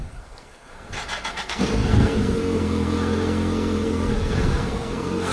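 Kawasaki GTR1400's inline-four engine being started: the starter cranks for about half a second, the engine catches about one and a half seconds in with a short flare of revs, then settles into a steady idle.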